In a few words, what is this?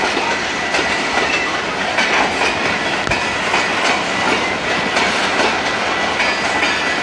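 freight train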